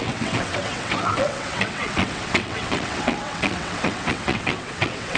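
Plaza fountain jets splashing into their basin, a steady hiss of falling water with many small splashes. People's voices are mixed in.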